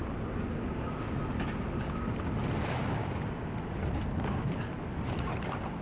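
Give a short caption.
Steady rumble of a truck engine running, with scraping, knocking and clattering as junk slides out of a raised dump trailer bed.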